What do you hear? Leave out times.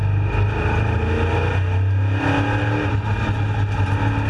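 Street stock race car's engine at racing speed, heard from inside the cockpit: a loud, steady drone whose pitch drops as the throttle lifts and climbs again as it accelerates, several times over.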